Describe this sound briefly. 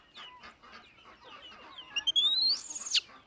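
Baby macaque crying.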